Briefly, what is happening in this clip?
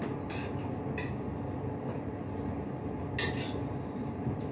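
Scattered light clicks and clinks of a spoon and fingers against ceramic plates and bowls while eating.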